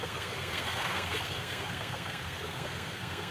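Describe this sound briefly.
Water running and spraying down the lanes of an inflatable water slide, a steady rushing with a low hum underneath.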